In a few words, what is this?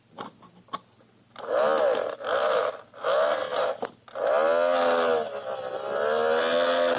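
voice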